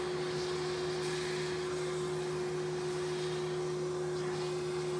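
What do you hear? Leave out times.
Simplicity 7350 upright vacuum running, its 12-amp two-stage motor giving a steady hum under a rush of air. The airflow noise swells and eases several times.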